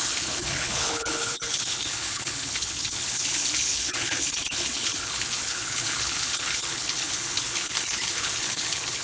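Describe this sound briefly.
A pressurised jet of cleaning liquid from a handheld spray wand hissing and splashing into the open rear differential housing, with the run-off pouring down.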